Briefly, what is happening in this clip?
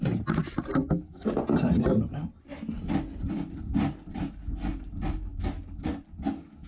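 An adjustable spanner working on the bolts and the inlet pipe fitting under a toilet cistern: a busy run of metal clicks, knocks, scrapes and rubbing as the fittings are tightened.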